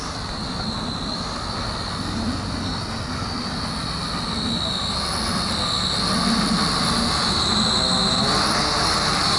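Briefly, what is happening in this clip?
JJRC H12C toy quadcopter's small motors and propellers flying, a steady high whine that wavers in pitch.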